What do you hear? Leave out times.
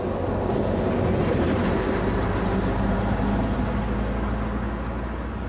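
Train running on the line.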